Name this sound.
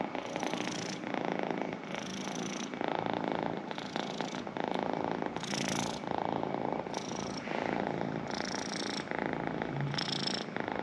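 cat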